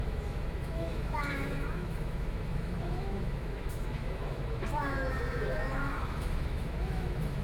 Fuzhong Rd., Banqiao Dist. - In convenience stores
Sitting inside a convenience store, Binaural recordings, Zoom H6+ Soundman OKM II
New Taipei City, Taiwan, November 2013